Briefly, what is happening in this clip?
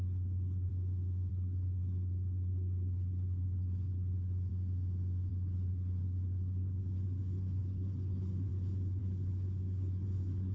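Dynamic WT9 light aircraft's piston engine and propeller droning steadily in cruise, heard inside the cockpit as a loud, constant low hum.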